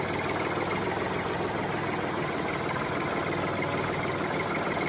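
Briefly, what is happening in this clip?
Tractor engine running steadily with a fast, even clatter.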